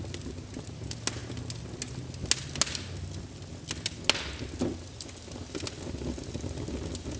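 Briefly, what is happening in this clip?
Fire crackling: irregular sharp pops and snaps, a few of them much louder, over a steady low rumble of the flames.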